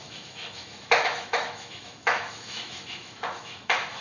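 Chalk on a blackboard while words are written: about five sharp taps and scrapes, each fading quickly.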